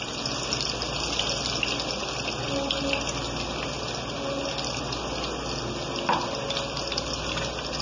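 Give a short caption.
Plantain slices sizzling steadily as they fry in butter in a pan, with a few sharp clicks of the spatula against the pan as the slices are turned.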